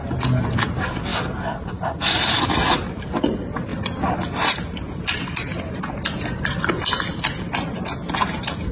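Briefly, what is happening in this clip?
Close-up eating sounds: wet chewing and mouth clicks throughout.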